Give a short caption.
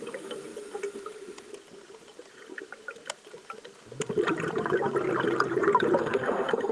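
Scuba diver's exhaled breath bubbling out of the regulator.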